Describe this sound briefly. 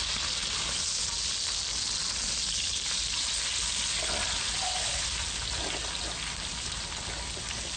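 Pork belly and neck slices sizzling on a cast-iron cauldron-lid grill over a wood fire.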